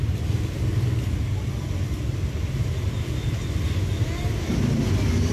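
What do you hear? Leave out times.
Outdoor ambience.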